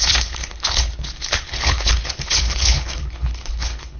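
Foil trading-card pack wrapper crinkling as it is torn open and handled, a dense crackly rustle that eases off shortly before the end.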